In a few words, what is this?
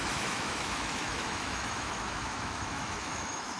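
engine noise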